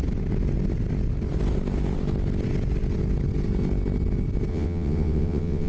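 Kawasaki Ninja 250's parallel-twin engine running at a steady cruise while riding at road speed, over a constant rush of wind and road noise.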